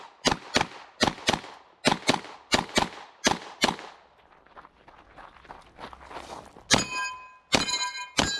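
A rapid string of about a dozen gunshots, roughly three a second. After a pause come three more shots, each followed by a ringing tone from a struck steel target.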